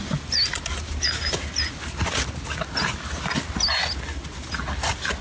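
Belgian Malinois puppy tugging at a rope toy on grass: faint scuffling, rustling and short clicks of play, with a few brief high chirps.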